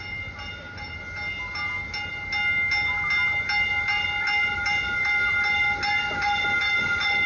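Caltrain Stadler KISS electric multiple-unit train approaching along the track, its low rumble growing steadily louder. A bell rings over it in quick, even strokes, several a second.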